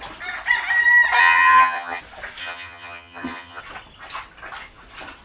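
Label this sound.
rooster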